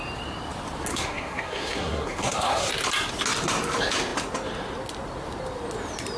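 Scattered small clicks, taps and scrapes, busiest in the middle, from working a rubber tyre-repair plug strip into the eye of a metal plug-insertion tool.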